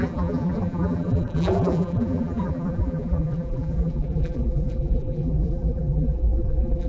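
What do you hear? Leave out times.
A low, steady rumbling drone.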